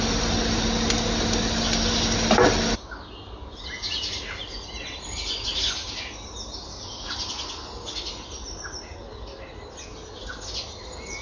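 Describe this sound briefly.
A tortilla wrap frying on a flat non-stick griddle pan, a steady sizzle with a low hum and a few sharp clicks of the spatula against the pan.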